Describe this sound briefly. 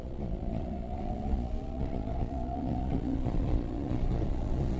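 Keikyu 600 series electric train pulling out of a station.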